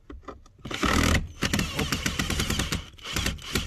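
Cordless drill-driver unscrewing a screw from a wooden speaker box. The motor runs in a short loud burst about a second in, then there is rapid clicking and chattering as the bit works at a screw whose head is stripped.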